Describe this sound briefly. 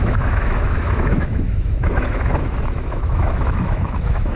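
Mountain bike descending fast on a dry dirt and gravel trail: wind buffeting the microphone and tyres rolling over loose dirt, with frequent knocks and rattles from the bike over bumps.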